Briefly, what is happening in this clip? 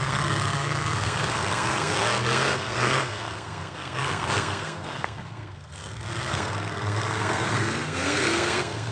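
Several demolition derby trucks' engines revving hard, their pitch rising again and again as they accelerate and dropping back between runs, over a constant rumble of engine noise.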